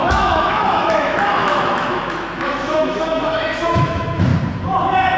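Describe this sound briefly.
Futsal ball being kicked and bouncing on a sports-hall floor, with sharp knocks scattered through, under constant shouting and calling from the players.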